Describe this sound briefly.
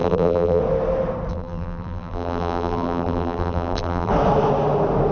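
Traffic crossing the bridge overhead, heard from underneath as a loud droning hum with a steady low tone.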